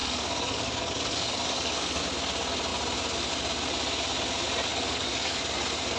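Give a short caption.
Homemade engine-driven circular table saw ripping a teak log lengthwise, the blade cutting steadily through the wood over the running engine.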